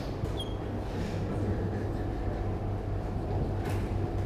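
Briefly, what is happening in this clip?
Steady low hum and rumble, with a few short high squeaks of a dry-erase marker writing on a whiteboard.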